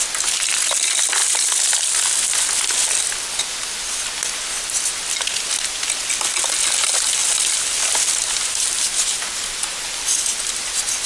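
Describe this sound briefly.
Dried gym chalk blocks, reformed from water-crushed chalk paste, snapped and crushed by hand: dry crunching and crackling with sharp snaps as the pieces crumble into soft powder.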